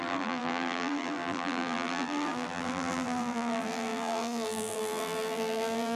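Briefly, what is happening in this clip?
High-revving engine of a single-seater formula racing car at full throttle, the pitch climbing and falling with throttle and gear changes.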